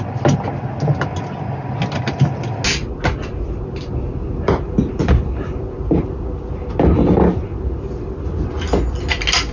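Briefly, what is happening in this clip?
Irregular wooden knocks, clicks and clatter as a wooden loom frame is handled, turned over and set down, with a few louder knocks among them.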